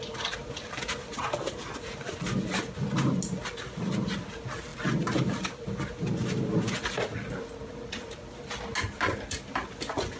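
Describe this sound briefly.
Chocolate Labrador puppies play-fighting over a plush toy: a run of short, low growls and grumbles, with scuffling and scattered clicks of paws and the toy on pee pads.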